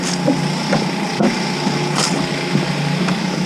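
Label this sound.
footsteps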